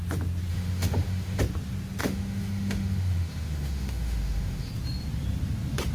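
A long-handled tool striking at the base of a bamboo clump while digging out a bamboo shoot. Five sharp knocks come about 0.6 s apart, then two more close together near the end. A few short high bird chirps come in between.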